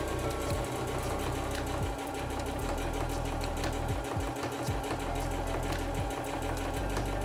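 Sewing machine running and stitching, in steady spells broken by several brief pauses.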